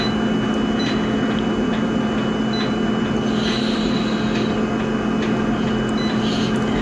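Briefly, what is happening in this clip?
Office photocopier idling with a faint steady hum, while its touchscreen control panel gives short soft beeps and light taps as menu buttons are pressed, at irregular intervals.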